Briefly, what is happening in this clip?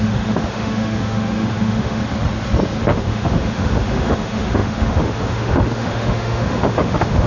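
Pontoon boat's outboard motor running steadily under tow load, a constant low hum over the rush of the wake and wind on the microphone.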